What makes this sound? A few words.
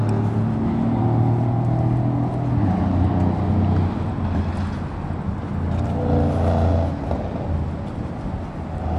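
engine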